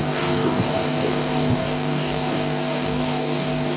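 Steady electrical mains hum and buzz in the sound system, several tones held level, with hiss above and a few faint ticks.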